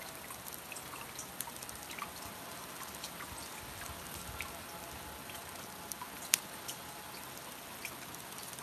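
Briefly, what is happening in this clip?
Steady trickling and dripping water.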